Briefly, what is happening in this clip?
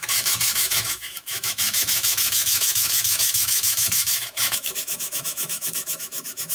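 Abrasive paper rubbed by hand along a knife handle clamped in a vise, in fast, even back-and-forth strokes.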